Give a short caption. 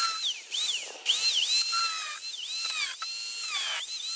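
A small angle grinder with a cutting disc running in repeated bursts, its whine sagging in pitch and recovering as the disc bites into the work and eases off. A few sharp clicks come before the first burst.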